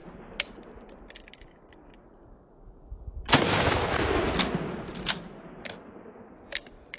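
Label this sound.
shotgun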